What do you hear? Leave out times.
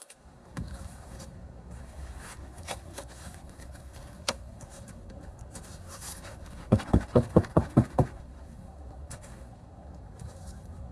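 Rigid white foam insulation board being handled on a pickup tailgate: light scrapes and a few sharp knocks over a low rumble.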